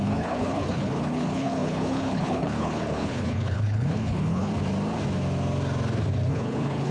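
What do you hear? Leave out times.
Big-block V8 engine of a rock-crawling truck on 47-inch tires revving up and down again and again under load as it climbs a rocky ledge.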